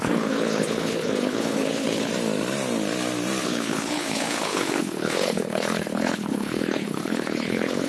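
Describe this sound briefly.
Dirt bike engine running hard on a trail, its note rising and falling several times as the throttle is worked, with scattered knocks and rattles.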